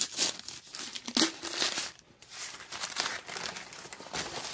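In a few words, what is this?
spray paint can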